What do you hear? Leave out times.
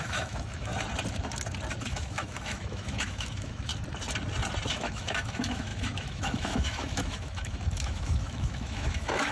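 Irregular clicks and rattles from a wire-mesh crab trap and live crabs knocking against a metal basin as the crabs are worked loose from the mesh by hand, over a steady low rumble.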